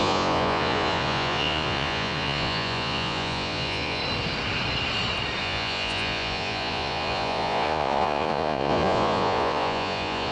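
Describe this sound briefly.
F-15 fighter jet's twin turbofan engines running as it taxis, a steady jet rush with a faint high whine above it, swelling and easing a few times.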